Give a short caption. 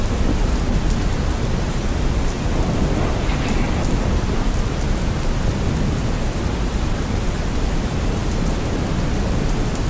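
Steady heavy rain with low rolling rumbles of thunder that swell and fade several times.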